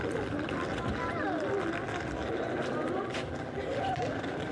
Le Bourg, Champsecret, France - Arrivée à lécole
It's school time, children pull suitcases on wheels, take balloons. The first moments in school are made of games.